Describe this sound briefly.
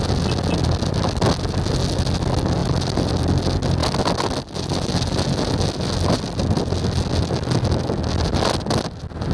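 Motorcycle engine running while riding in traffic, with steady wind noise over the microphone. The level dips briefly a few times, and there are scattered short knocks.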